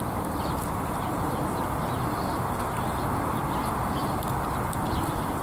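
A tabby cat eating food off pavement: a few faint sharp clicks of its mouth over a steady outdoor hiss.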